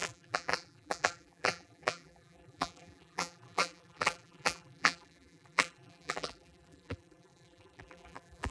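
Bubbles of a jumbo silicone Pop-It fidget being pressed: a run of sharp pops, about two to three a second, thinning out near the end.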